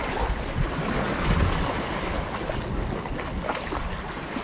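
Wind buffeting the microphone over the wash of sea water against shore rocks.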